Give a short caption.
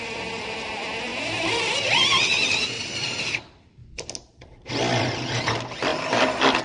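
Cordless drill boring through a timber door with a spiral wood auger bit.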